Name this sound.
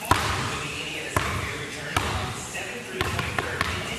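basketball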